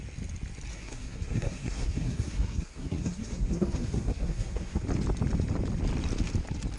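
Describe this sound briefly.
Mountain bike descending a dirt singletrack at speed: wind buffeting the action camera's microphone, with tyres on dirt and the bike's knocks and rattles over bumps.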